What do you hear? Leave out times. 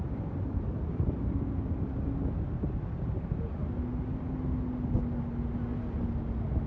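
Heavy truck engine running, its pitch rising and falling slowly.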